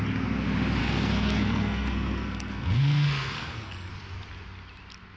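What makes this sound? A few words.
vehicle engine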